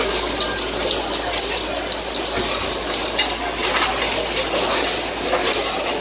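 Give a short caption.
Seafood on banana leaves sizzling on a hot flat-top griddle.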